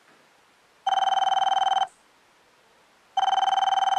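Telephone ringing: two trilling rings about a second long each, the first about a second in and the second just over three seconds in, each stopping sharply.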